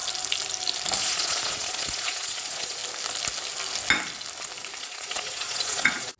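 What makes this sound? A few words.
frying food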